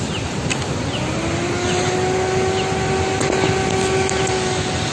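Small 12-volt DC cooling fan running off a solar battery, a faint thin hum; it sags and fades near the start, then rises back in pitch and holds steady. A few sharp clicks sound in the second half.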